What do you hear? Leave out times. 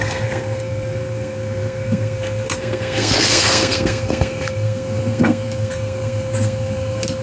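Model train running on the layout: a steady whirring hum with scattered light clicks of wheels on the track.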